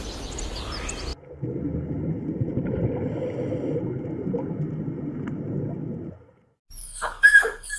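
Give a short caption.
A run of separate animal-call clips cut together.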